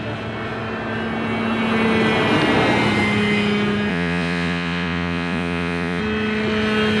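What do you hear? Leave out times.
Graupner Heli-Max 60 radio-controlled model helicopter in flight, its two-stroke glow engine and rotor running steadily.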